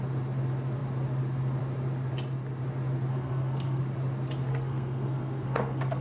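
Steady low hum with a few soft clicks and smacks of someone eating, mostly in the second half.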